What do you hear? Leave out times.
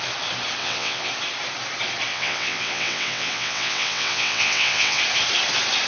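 O-scale three-rail model trains running on the layout's track, a steady whir and rumble of motors and wheels that grows louder and fades as trains pass close several times.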